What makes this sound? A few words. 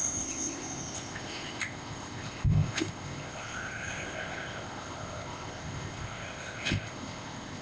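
clicks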